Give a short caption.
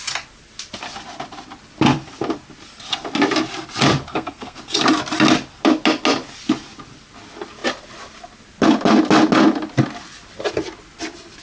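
Hands handling and turning over a plastic coffee pod drawer unit: many separate clicks and knocks.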